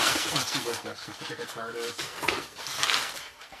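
A man's quiet, indistinct speech, low and broken, after a soft hiss in the first second.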